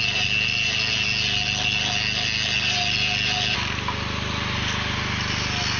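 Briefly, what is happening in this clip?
Honda portable generator started and running steadily.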